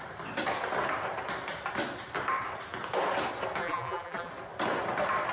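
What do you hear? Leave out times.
Table-tennis rally: the celluloid ball clicking off rubber-faced bats and bouncing on the table in a steady back-and-forth rhythm of topspin returns, without a break.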